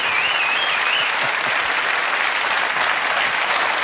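Large studio audience applauding steadily, dense clapping.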